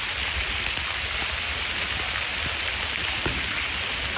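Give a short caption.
Steady rain falling on a pond, with scattered small drop ticks.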